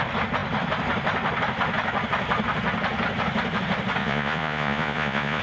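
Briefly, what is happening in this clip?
Steam locomotive working a train past at speed: a rapid, steady beat of exhaust with wheel and rail clatter.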